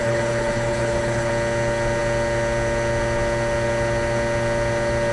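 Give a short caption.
A steady electrical hum with several constant whining tones over it, unchanging throughout.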